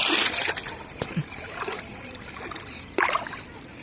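Water splashing and sloshing as a person wades waist-deep through a river: a loud splash at the start, then a shorter one about three seconds in.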